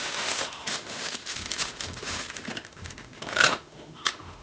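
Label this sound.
plastic bag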